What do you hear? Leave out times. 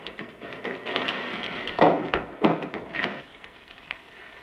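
Irregular footsteps and knocks echoing in a concrete storm-drain tunnel, uneven and busiest early and late.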